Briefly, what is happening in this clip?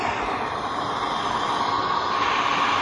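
Battery-powered LEGO train running along plastic LEGO track.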